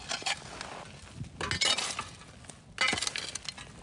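A spade scraping into stony soil, three strokes roughly a second and a half apart with small stones clinking, then the sound cuts off suddenly.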